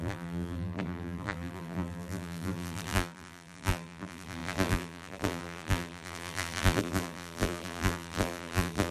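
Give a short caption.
A 260-shot firework cake firing.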